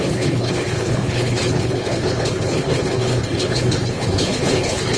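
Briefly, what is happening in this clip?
Homemade magnet-coupled crankshaft rig driven by a small 12 V electric motor, running steadily with a low hum and a rapid, light clatter of ticks.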